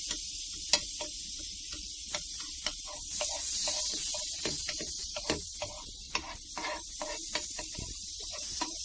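Melted butter sizzling with a steady hiss in a flat pan on low heat, while a metal spoon spreads it over the pan, tapping and scraping against the pan now and then.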